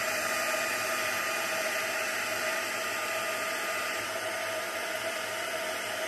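Embossing heat gun blowing steadily: an even rush of air with a constant whine. It is melting embossing powder on a stamped card so that the powder sets.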